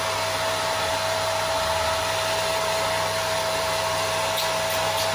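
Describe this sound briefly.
Handheld hair dryer running steadily with a constant whine, its airflow aimed at a wet cat's fur.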